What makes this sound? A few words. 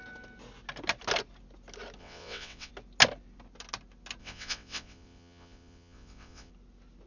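car keys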